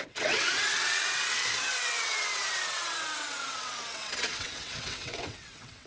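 Corded electric drill boring through the boat's wooden transom: a short blip, then a steady run of about four seconds, its whine slowly dropping in pitch as the bit bites into the wood, easing off and stopping about five and a half seconds in.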